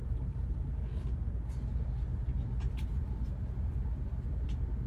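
A low steady hum, with a few faint light clicks and taps from rigid clear plastic card holders being handled by gloved hands.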